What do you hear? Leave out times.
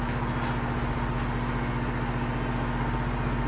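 Steady low mechanical hum of the room.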